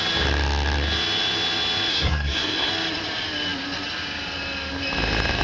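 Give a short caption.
Radical SR3's motorcycle-derived four-cylinder engine at racing speed, heard onboard, its note climbing through the gears with a sudden drop at each upshift and falling away under braking.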